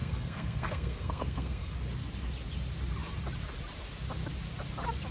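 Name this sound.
chicken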